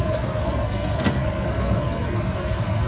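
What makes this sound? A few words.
deep frying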